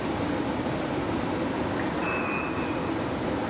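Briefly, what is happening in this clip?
RX-25 cross shaft mechanical power press running with a steady mechanical hum.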